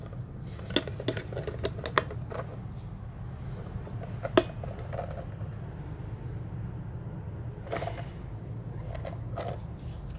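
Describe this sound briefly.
Handling noise from a worn leather binocular case.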